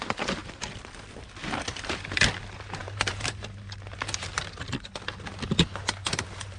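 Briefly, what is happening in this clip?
Irregular crackling and rustling, like dry leaf litter and twigs.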